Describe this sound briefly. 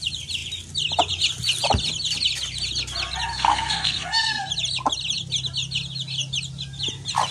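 A backyard flock of native chickens: many chicks peeping rapidly and without pause, with hens clucking over them.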